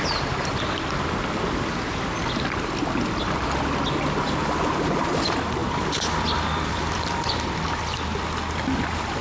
大福村, Hsiao Liouciou Island - Small pier
Waves and tides, Small pier
Zoom H2n MS+XY
2 November 2014, 09:09